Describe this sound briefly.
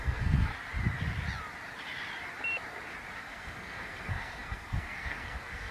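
A busy chorus of many water birds calling over one another, their short calls crowding together without a break. Irregular low rumbles come and go.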